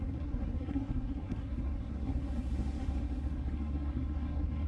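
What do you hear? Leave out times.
2019 Harley-Davidson Breakout FXBRS's Milwaukee-Eight 114 V-twin running steadily through a Vance & Hines Big Radius exhaust, with a deep exhaust note as the bike cruises along.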